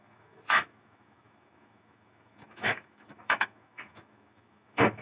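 Four or five light clicks and taps, spread out with quiet between, from hands at work over an appe pan as potato tikkis are set into its batter-filled cups.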